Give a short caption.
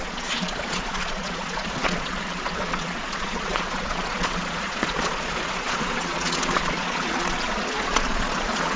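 Shallow creek water running over stones, with scattered crunching steps on gravel.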